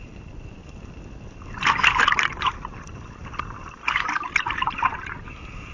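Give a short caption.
Underwater sound picked up through a camera housing.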